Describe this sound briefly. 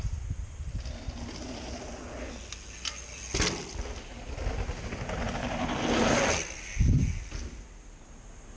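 Mountain bike on a dirt trail: tyres rushing and rattling over dirt and roots in loud surges.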